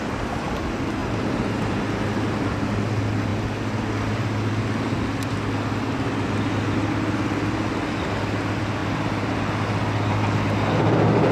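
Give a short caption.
Approaching freight train, an EF66 electric locomotive hauling container wagons.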